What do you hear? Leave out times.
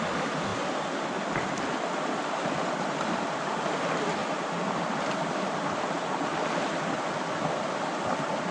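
Shallow river water rushing steadily over rocks and riffles.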